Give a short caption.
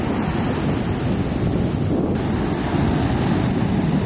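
Ocean surf breaking and washing in, a steady loud rush, with wind buffeting the microphone.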